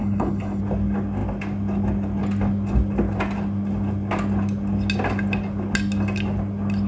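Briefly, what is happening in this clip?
Front-loading washing machine, a Midea, turning its drum with a wet load during the wash.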